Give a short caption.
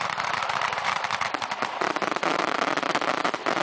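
Aerial fireworks finale.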